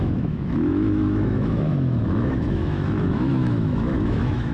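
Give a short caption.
Supermoto motorcycle engine heard onboard at race pace, its pitch rising and dropping again and again as it accelerates, shifts gear and backs off through the corners.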